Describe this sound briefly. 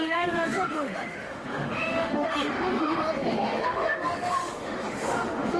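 A voice talking close by over the chatter of other people.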